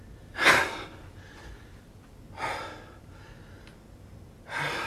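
A man breathing out heavily three times, about two seconds apart, the first the loudest, between stretches of near silence.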